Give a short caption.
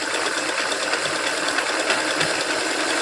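Sewing machine stitching at a steady fast speed during free-motion embroidery, filling petal shapes with thread.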